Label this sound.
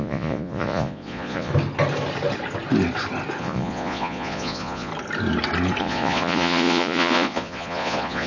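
draining water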